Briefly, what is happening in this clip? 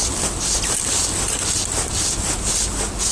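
Fly line being stripped in by hand through the rod guides and fingers.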